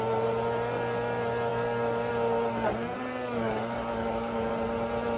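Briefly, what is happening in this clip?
Hamilton Beach single-serve blender running loud, blending banana, hard unripe mango and milk.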